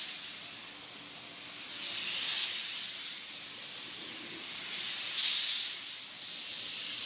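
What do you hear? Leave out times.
Seasoned, buttered redfish sizzling on a smoking-hot griddle as it blackens.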